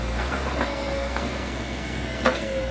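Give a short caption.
Caterpillar 420F backhoe loader running, its diesel engine a steady low rumble with a wavering whine above it, while the rear bucket digs through logs and roots, making scattered sharp cracks and knocks of breaking wood.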